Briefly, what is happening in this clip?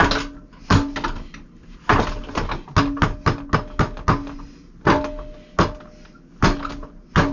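Forearms and hands striking the wooden arms of a four-armed Wing Chun wooden dummy.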